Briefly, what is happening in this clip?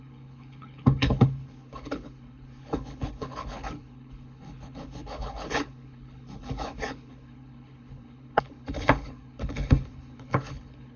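Chef's knife chopping peeled shrimp on a wooden cutting board.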